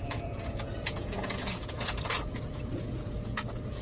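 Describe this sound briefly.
Running noise inside a moving express train: a steady low rumble with irregular sharp clicks from the wheels and track.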